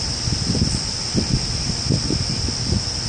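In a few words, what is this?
insects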